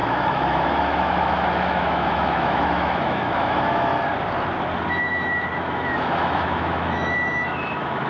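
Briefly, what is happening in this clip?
A heavy vehicle engine running steadily, its low note shifting a couple of times.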